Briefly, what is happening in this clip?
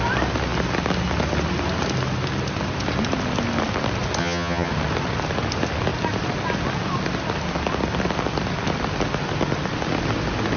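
Steady rain pouring down onto a flooded street and pavement, an even, unbroken hiss of rain.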